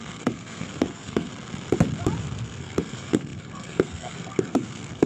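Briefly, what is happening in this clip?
Fireworks going off in quick succession.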